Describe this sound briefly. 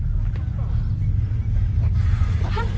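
Steady low rumble.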